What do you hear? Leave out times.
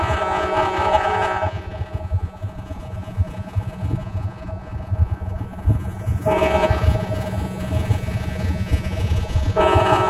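Diesel freight locomotive's air horn sounding a long blast, a short one and another long one for a grade crossing, over the low rumble of the approaching locomotives. Later come a few quick taps of the horn.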